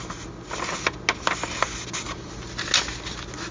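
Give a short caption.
Sheets of old vintage paper being handled and shuffled by hand: irregular rustling, crinkling and flapping of the stiff aged paper, with scattered sharp crackles as sheets are lifted and slid over one another.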